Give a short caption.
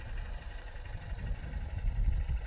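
Motorbike being ridden along a road: uneven wind rumble on the microphone with the engine running steadily underneath.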